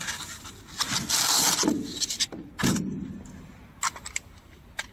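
Hands handling small plastic parts in a foam-lined case: rustling and scraping for a couple of seconds, a dull knock about two and a half seconds in, then a few light clicks as the parts are fitted together.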